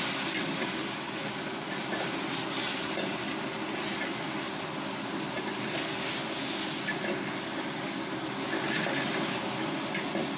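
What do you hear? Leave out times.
Leafy greens stir-frying in a wok over a gas burner: a steady sizzle that swells louder several times, with a few sharp clicks of chopsticks against the pan and a steady low hum underneath.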